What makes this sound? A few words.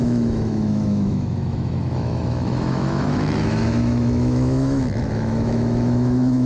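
pit bike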